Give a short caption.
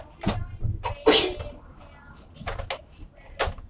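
Irregular plastic knocks, clicks and rustling of handling: a Nerf blaster being moved about while the phone filming it is shifted and set back in place.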